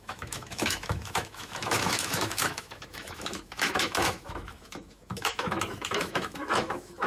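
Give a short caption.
Plastic cat flap rattling and a bag of cat treats crinkling, in uneven bursts of clattering and rustling.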